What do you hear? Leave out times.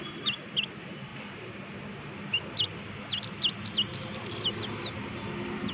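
Chickens pecking rice from a steel bowl, with a few sharp clicks, over a steady background rumble.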